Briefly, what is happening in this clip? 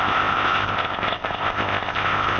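Motorcycle engine running on a trail climb, recorded very loud and close to overloading, with a steady high drone throughout.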